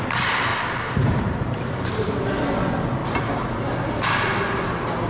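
Floor hockey play: sharp clacks of sticks striking the ball or floor, with a heavy thud about a second in.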